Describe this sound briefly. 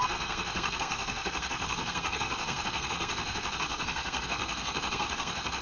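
Ford 6.0 Power Stroke diesel V8 with the key on.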